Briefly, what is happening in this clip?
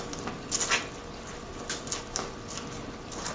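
Boiled corn on the cob being bitten and chewed: faint, irregular crunching clicks as the kernels are bitten off the cob, a few of them sharper than the rest.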